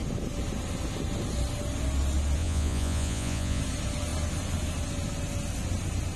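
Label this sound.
diesel engine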